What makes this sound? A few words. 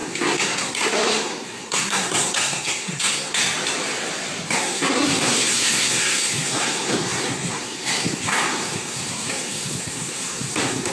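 knife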